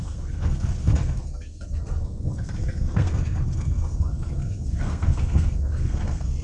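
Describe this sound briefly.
Daihatsu Xenia's rear suspension knocking irregularly as the car goes over a potholed road, a clunk like metal on metal over steady road rumble inside the cabin. The owner takes it for worn rubber bushings in the rear stabilizer and lateral links and the shock absorbers, typical of an ageing Xenia/Avanza.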